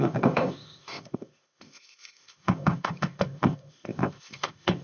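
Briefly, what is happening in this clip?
A knife being batoned through a piece of wood to split kindling.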